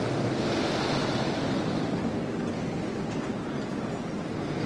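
Intamin Mega Coaster train on Expedition GeForce running along its steel track: a steady, loud rumble of wheels on rail.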